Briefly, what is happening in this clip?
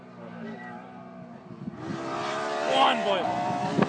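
Rally car engines revving hard, pitch rising and falling with each gear change and lift.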